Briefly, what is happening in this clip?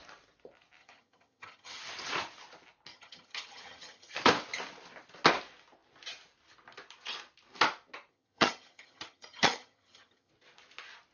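Stiletto heels stomping on and crushing the foam airframe of a radio-controlled model aeroplane: many irregular sharp cracks and crunches of breaking foam and plastic, with a few longer stretches of continuous crunching.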